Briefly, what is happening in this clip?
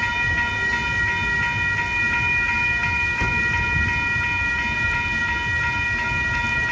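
Railroad crossing warning bell ringing steadily while the crossing signals are active, over a low rumble.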